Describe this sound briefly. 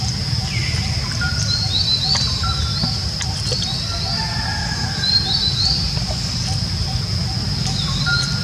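Outdoor woodland ambience: birds chirping in short repeated calls, some with falling sweeps, over a steady high-pitched insect drone and a low rumble.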